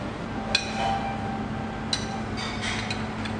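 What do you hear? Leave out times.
Tableware clinking.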